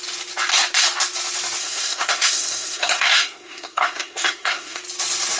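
Hand-sanding a small wooden piece with a sheet of sandpaper: a series of short, uneven scratchy strokes, the loudest about three seconds in, over a faint steady hum.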